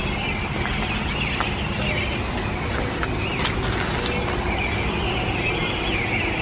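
Outdoor ambience: a steady low rumble with faint bird chirping and a few light clicks.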